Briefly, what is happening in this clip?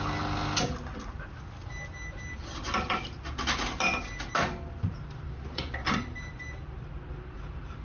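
Quick Mill Rubino E61 espresso machine flushing water through its group head.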